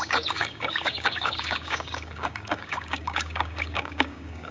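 A hand sloshing and splashing in a plastic tub of muddy water, rinsing plastic toy dinosaurs: a quick run of small splashes that dies away near the end.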